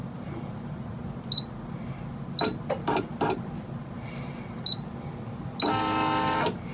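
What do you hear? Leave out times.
Embroidery machine's touch panel beeping at several key presses, with its embroidery arm motor buzzing as it moves the hoop to reposition the design.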